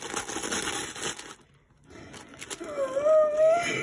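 Tissue paper crinkling and rustling as a gift is unwrapped, breaking off for a moment about halfway. Near the end comes a drawn-out, high, wavering vocal sound lasting about a second, the loudest thing here.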